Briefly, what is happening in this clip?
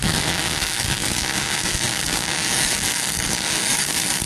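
MIG welder arc running a weld on a steel VW Mk2 GTI rear axle beam.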